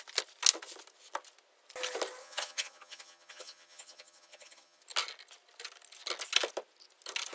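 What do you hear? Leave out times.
Irregular clinks and rattles of steel wire tines and metal brackets being handled and set down on a wooden bench.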